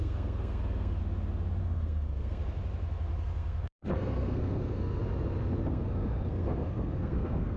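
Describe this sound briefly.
CFMOTO G3 1000 engine running under way, its pitch shifting with the throttle, under heavy wind noise on the microphone.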